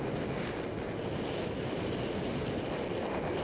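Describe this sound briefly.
Rushing wind noise on the microphone during a miniwing paraglider flight.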